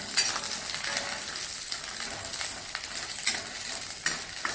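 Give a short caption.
Shallots, garlic and dried red chillies sizzling as they sauté in sesame oil in a black kadai. A steel ladle stirs them, scraping and clicking against the pan now and then.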